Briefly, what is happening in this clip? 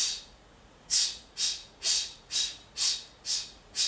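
A man's hissing "sss" breathing drill for singers, driven from the diaphragm.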